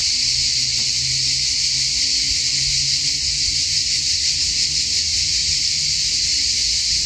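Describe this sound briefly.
Steady, dense high-pitched chorus of insects buzzing without a break.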